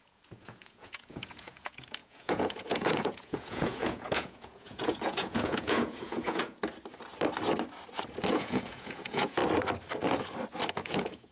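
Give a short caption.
Close handling noise.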